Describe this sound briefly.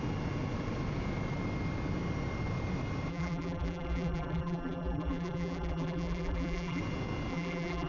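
Helicopter in flight.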